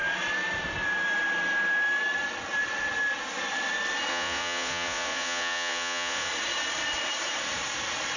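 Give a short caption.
Turbine engine of a CARF J-10 radio-controlled model jet in flight.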